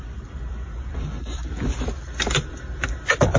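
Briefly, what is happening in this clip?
Several sharp clicks and knocks.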